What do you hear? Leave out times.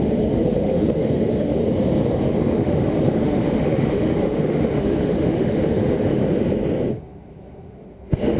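Hot air balloon's propane burner firing in three blasts, heating the air in the envelope.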